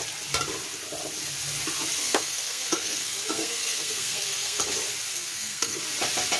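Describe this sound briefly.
Squash cubes sizzling in hot oil in a wok while a metal spatula stirs them, scraping and clicking against the pan now and then over a steady frying hiss.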